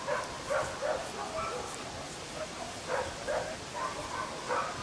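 A dog barking, short barks repeated several times.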